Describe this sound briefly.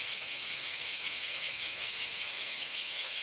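Outdoor chorus of singing insects.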